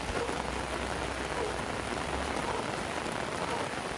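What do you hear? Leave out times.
Heavy rain falling steadily on a wet paved road and roadside plants, an even hiss.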